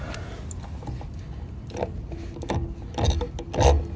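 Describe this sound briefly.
Steel socket and extension turned by a breaker bar, working against a Gorilla locking lug nut on a trailer wheel.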